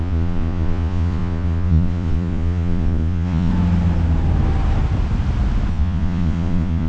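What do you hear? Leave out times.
Motorboat under way: the engine runs steadily beneath wind buffeting the microphone and water rushing past the hull. The sound changes abruptly a few times.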